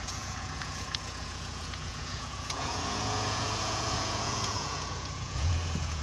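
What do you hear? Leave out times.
Lada Niva's engine pulling through deep mud.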